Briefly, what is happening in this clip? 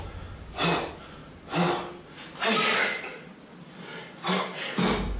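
Hard, rhythmic breathing of a man jerking a pair of kettlebells overhead.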